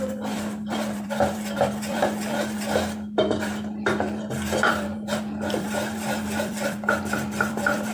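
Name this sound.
whisk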